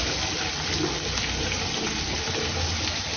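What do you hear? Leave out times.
Eggplant pieces frying in oil in a kadai: a steady sizzle with faint crackles.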